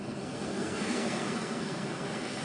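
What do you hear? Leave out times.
Heavy trucks going past a moving car, heard from inside the cabin.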